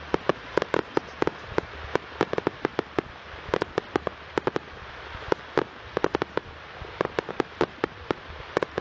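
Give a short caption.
Starmine fireworks barrage: many shells firing and bursting in rapid succession, sharp bangs coming in dense clusters over a steady hiss.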